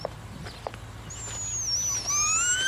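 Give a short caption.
A dog whining in high-pitched cries.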